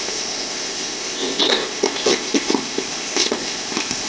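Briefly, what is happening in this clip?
A parcel wrapped in plastic film and packing tape being handled.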